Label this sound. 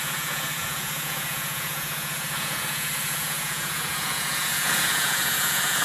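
garment steamer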